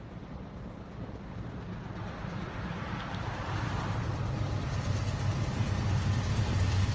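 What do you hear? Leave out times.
Norfolk Southern freight train passing.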